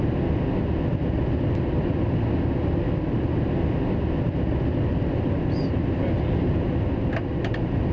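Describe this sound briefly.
Steady, loud rush of airflow and engine noise inside the cockpit of a Boeing 777-300ER descending on approach with its flaps extended.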